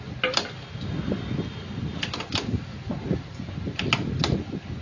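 TVS Jupiter scooter's kick-start lever pushed down by foot, with several clunks and clicks over a low, uneven scraping noise. The kick is stiff and jammed: a broken CVT drive belt is caught inside the transmission case.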